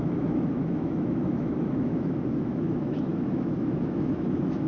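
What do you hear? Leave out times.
Steady low drone inside the cabin of a Boeing 737-800 at cruise: rushing airflow and its CFM56-7B turbofan engines, heard from a window seat.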